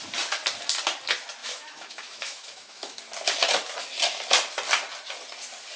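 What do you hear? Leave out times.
A mail package being opened.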